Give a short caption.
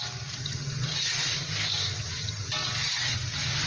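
Wire mesh skimmer scraping and clinking against a metal wok as it stirs and scoops small impun fish frying in hot oil, with the oil sizzling. The scrapes come in several short rushes, about four over the stretch.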